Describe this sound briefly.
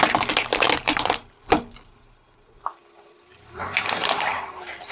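A car tyre rolling over and crushing small objects one after another: a ceramic aroma burner breaking apart, packaged gifts, and plastic cups with balloons. About six separate bouts of crunching, crackling and snapping come with quiet gaps between.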